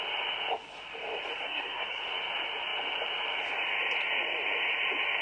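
Icom IC-705 transceiver's speaker giving 40-metre band noise in lower sideband: a steady radio hiss with faint, garbled sideband voices under it. A short click about half a second in, after which the hiss drops briefly and builds back up.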